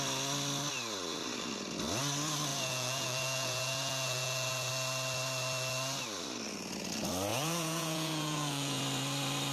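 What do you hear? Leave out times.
Stihl MS 460 two-stroke chainsaw cutting into the base of a thick jackfruit trunk.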